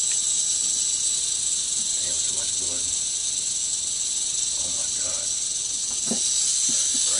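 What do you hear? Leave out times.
Eastern diamondback rattlesnake rattling its tail.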